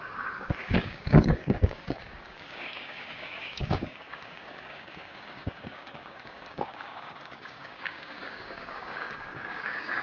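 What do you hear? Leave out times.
Heavy rain falling, with a roof spout's jet of water splashing onto the street.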